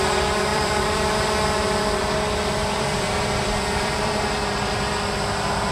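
WATT 200 tethered drone's rotors humming steadily as it hovers, a constant hum with several held tones over a soft rushing noise.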